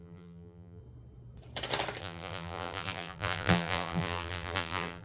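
Plastic packaging crinkling and rustling as it is handled, in two spells starting about one and a half seconds in, with a sharp knock near the middle and a single click near the end.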